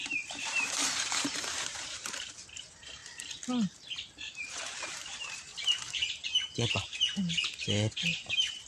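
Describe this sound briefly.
Hands scraping and digging through dry, crumbly soil and dead leaves, an irregular rustling and scratching, while birds chirp in short repeated calls in the background.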